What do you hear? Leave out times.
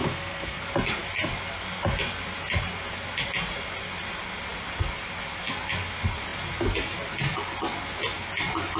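Computer mouse and keyboard clicking: irregular short sharp clicks, many in quick pairs, over a faint steady hum.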